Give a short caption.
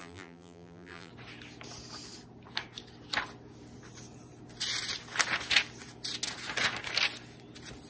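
Pages of a hymnal being turned and handled.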